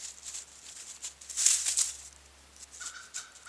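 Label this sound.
squirrel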